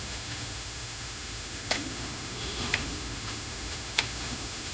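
A few light, sharp clicks of a knife against a steel plate as roasted eggplant is peeled and its soft flesh cut up, over a steady low background hum.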